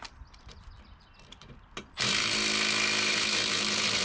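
Cordless impact wrench tightening a wheel lug nut, running steadily for about two and a half seconds from a little over two seconds in; a few light clicks and taps of the socket and wheel come before it.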